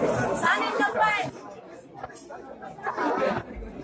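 Several people chattering and talking over one another, with one voice standing out about a second in.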